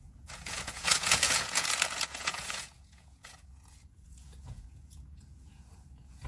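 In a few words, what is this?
paper bag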